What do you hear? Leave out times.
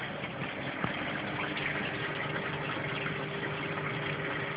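Reef aquarium sump: water splashing down from a T-shaped drain pipe onto filter sponges and into the chamber, a steady rush of running water with a low, steady pump hum underneath.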